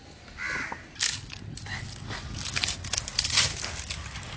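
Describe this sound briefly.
Chopping.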